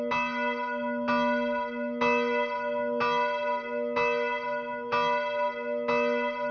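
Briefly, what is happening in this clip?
Single swinging bronze church bell, cast in 1947 by Jacobus van Bergen of Midwolda with the note b1, being rung close up in its belfry.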